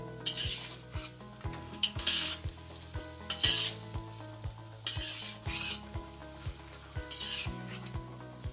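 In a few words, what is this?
wok stirring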